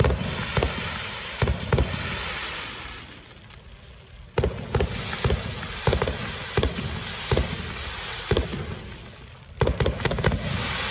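Aerial firework shells bursting overhead: a run of sharp bangs, some in quick clusters of two to four, with a hiss trailing the bursts. There is a short lull about three and a half seconds in, then a steadier string of single bangs and a last cluster near the end.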